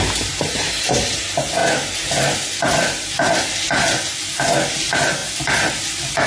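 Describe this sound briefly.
Kitchen knife slicing a carrot on a wooden cutting board.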